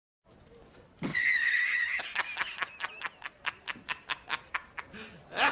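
Senegal parrot giving a wavering whistle, then a rapid run of laugh-like cackles, about six a second, that fade away. Another wavering whistle comes near the end.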